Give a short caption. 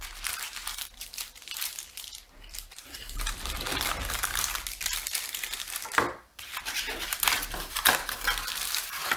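Unboxing handling noise: plastic packaging bags crinkling and rustling, with cardboard scraping and sharp clicks and knocks of small plastic parts.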